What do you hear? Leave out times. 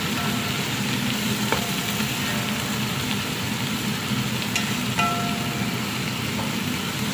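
Chicken fillet strips sizzling steadily in a little oil in a very hot frying pan, stirred and turned with a spatula, with a few sharp taps of the spatula against the pan.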